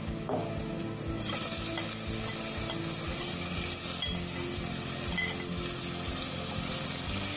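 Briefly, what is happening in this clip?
Onions and spices frying in oil in a pot, sizzling.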